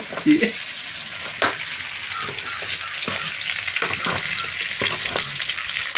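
Vegetables sizzling in hot oil in a kadhai while a metal ladle stirs them, scraping and clicking sharply against the pan several times.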